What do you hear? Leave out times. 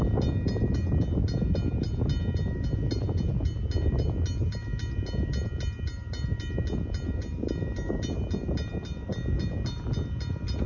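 Safetran mechanical crossing bell ringing in rapid, even strokes over a steady low rumble.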